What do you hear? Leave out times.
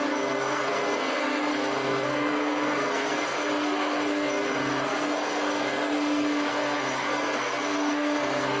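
Kenmore 3116 Heavy Duty Plus upright vacuum cleaner, made by Whirlpool for Sears, running on its low speed setting while being pushed over carpet. It is still loud: a steady rush of motor and airflow with a thin high whine on top.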